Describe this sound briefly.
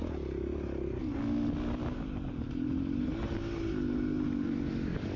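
Dirt bike engine heard from on board, its revs rising and falling continuously as it is ridden off-road, with clattering from the bike over rough ground.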